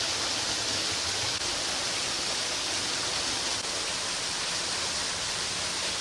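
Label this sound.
ambient noise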